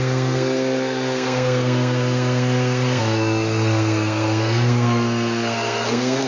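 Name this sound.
orbital sander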